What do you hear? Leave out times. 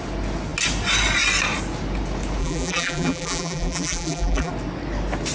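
Small metal spoon scraping and clinking against a stainless steel divided food tray as a child scoops food.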